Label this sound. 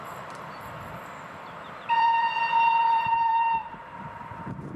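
train whistle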